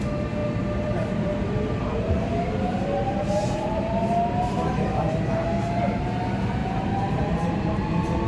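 Incheon Subway Line 1 train heard from inside the car: a steady rumble of wheels on rail, and from about two seconds in, a motor whine that rises in pitch in several stepped glides as the train gathers speed.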